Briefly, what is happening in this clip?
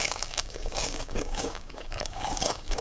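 Biting and chewing of a crusty, crumb-topped bread bun, with dense crunching throughout.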